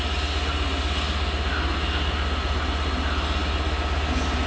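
Class 66 diesel locomotive's two-stroke V12 engine running with a steady, evenly pulsing low throb as the locomotive approaches slowly.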